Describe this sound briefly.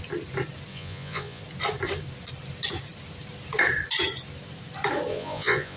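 A metal fork clinking and scraping against a ceramic bowl while stirring noodles in broth, as scattered light clicks.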